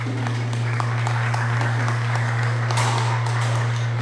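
Audience applauding, many hands clapping steadily for a few seconds, over a steady low hum.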